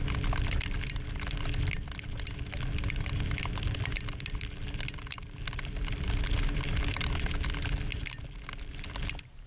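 Rain drops tapping on a wet camera housing: many quick, irregular ticks over a steady low hum, both cutting off suddenly near the end.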